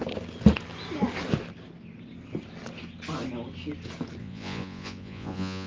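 Hands rummaging through a box of foam packing peanuts and plastic-wrapped bath bombs: rustling and light knocks, the sharpest about half a second in.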